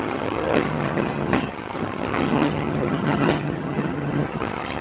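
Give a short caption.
Passenger carriage running on the rails, a steady rumble with the irregular clickety-clack of its wheels over rail joints, heard from an open carriage window.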